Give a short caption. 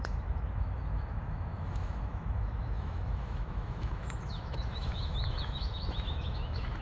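Footsteps on a dirt forest path over a steady low rumble.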